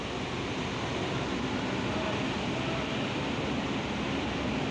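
Large diesel coach's engine running as the bus moves slowly off across wet pavement, over a steady hiss of light rain.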